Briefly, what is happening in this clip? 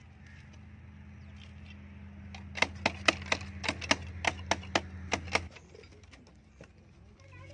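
Thin bamboo sticks clacking against each other as they are handled and bound.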